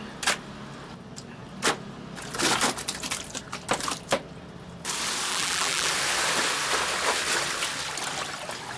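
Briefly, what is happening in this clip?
Running water from a hose gushing over raw chicken pieces as they are rubbed clean by hand in a steel tub and a stainless pot that overflows.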